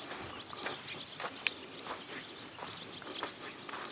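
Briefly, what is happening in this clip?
A stallion's hooves stepping on a sand arena at a walk, a run of soft crunching footfalls.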